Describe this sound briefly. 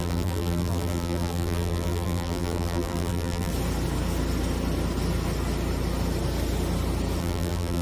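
Engine of a 350-bar high-pressure drain jetter running steadily at constant speed while its hose jets water through a drain pipe, with the hiss and splash of the water spray over it.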